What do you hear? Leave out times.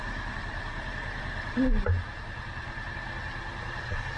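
Motorcycle engine and wind noise heard on a helmet-mounted camera while riding.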